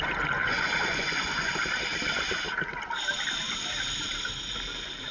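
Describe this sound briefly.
Scuba diver breathing through a regulator, recorded underwater.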